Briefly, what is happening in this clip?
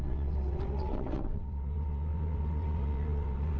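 Bobcat T650 compact track loader's diesel engine running hard in the cab, with a steady whine over the low rumble while pushing a load of clay.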